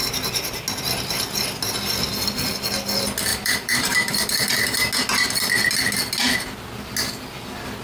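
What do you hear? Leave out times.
A metal fork beating eggs in a ceramic bowl.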